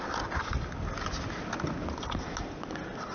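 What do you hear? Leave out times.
Camera gear being handled in a padded camera bag: soft rustling and scattered light clicks.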